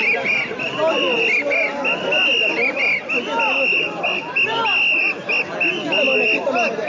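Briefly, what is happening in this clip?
A crowd of mikoshi bearers chanting and shouting together as they carry a heavy portable shrine, with a shrill whistle sounding over them in rapid repeated blasts.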